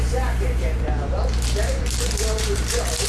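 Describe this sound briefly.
Foil trading-card pack wrappers crinkling and cards being handled and stacked, in irregular clusters of rustling, over a steady low hum.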